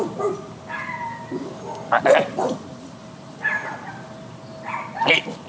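A dog barking and yipping in short calls: a yip about a second in, a loud double bark about two seconds in, another call near four seconds, and a second loud double bark near the end.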